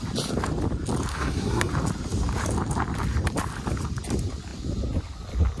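Wind buffeting the microphone in a heavy low rumble, with repeated crunching footsteps on a gravel path.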